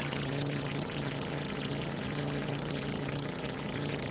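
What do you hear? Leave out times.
Two Soundstream XXX 15-inch subwoofers powered by Power Acoustik EG1-10000D amplifiers play a 30 Hz test tone at full output for an amplifier clamp test.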